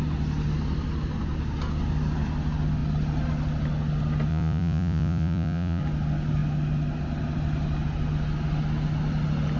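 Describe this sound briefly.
Diesel engines of road-paving machinery, an asphalt paver and a road roller, running with a steady low hum.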